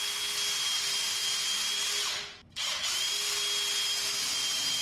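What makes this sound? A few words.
drill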